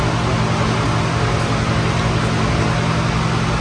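Steady background hum and hiss, like fans or air-handling machinery, with no distinct events.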